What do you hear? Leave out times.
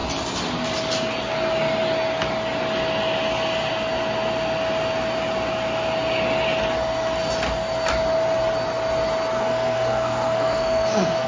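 Vacuum cleaner running steadily over carpet with a constant whine. A few sharp clicks come as pieces of debris, can pull tabs and beads, are sucked up.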